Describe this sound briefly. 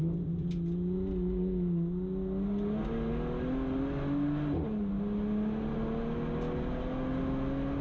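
Bentley Continental GT engine under hard acceleration.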